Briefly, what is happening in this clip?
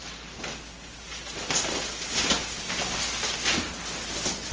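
Handling noises.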